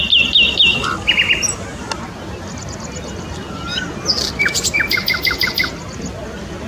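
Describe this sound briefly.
Small birds calling.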